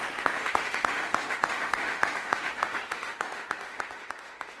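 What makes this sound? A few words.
audience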